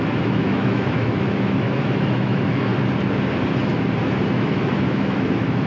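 R142 subway car standing in the station, its rooftop air-conditioning and equipment running with a steady, loud hum.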